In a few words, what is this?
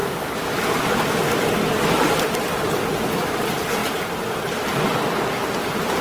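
ocean waves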